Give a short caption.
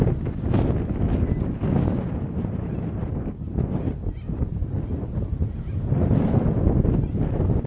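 Wind buffeting the microphone.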